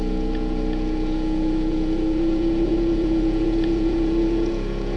Taman Negara Rainforest, Malaysia - drone log 18/02/2013
long-boat on Sungai Pahang, between Kuala Tembeling and Taman Negara
(Zoom h2, contact mic on wooden floor)